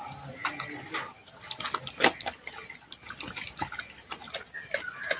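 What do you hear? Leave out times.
Mother dog licking and chewing the birth sac off a newborn puppy: irregular wet smacking and clicking from her mouth.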